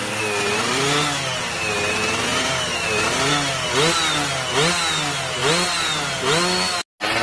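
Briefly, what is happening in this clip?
Two-stroke road-race underbone motorcycle engines (116cc Suzuki FIZ R builds) revved repeatedly, the pitch rising and falling with each throttle blip. It starts as quick short blips.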